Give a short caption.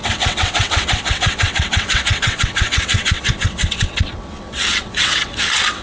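Flour being sifted through a fine mesh sieve into a glass bowl.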